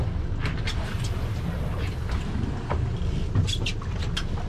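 Steady low rumble of a sportfishing boat on open water with wind on the microphone, broken by a few short sharp ticks about a second in and again near the end.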